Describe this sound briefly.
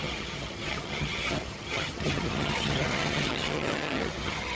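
Bedding rustling and swishing as a comforter is spread and smoothed over a mattress by someone kneeling on the bed.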